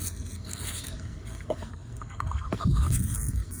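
Radish leaves rustling and crinkling as they are handled, sounding almost like plastic: scattered short crackles, then a louder, duller burst of rustling about three seconds in.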